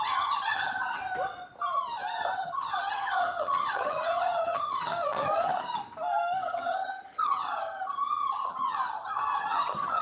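Several puppies whining and crying at once, many wavering high-pitched cries overlapping with hardly a break, from puppies shut behind a baby gate and wanting through.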